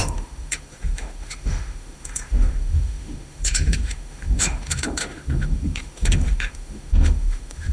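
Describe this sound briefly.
Screwdriver working a steel anti-rattle spring clip onto a brake caliper.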